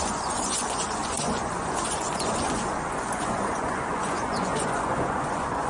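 Footsteps crunching on dry grass and dirt, a series of irregular soft crackles over a faint steady hiss, with one sharper crackle about a second in.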